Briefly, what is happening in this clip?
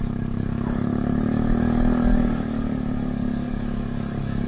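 Yamaha Cygnus scooter's single-cylinder engine running steadily while riding.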